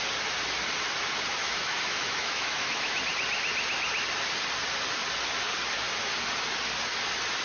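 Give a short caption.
Waterfall rushing steadily over rocks.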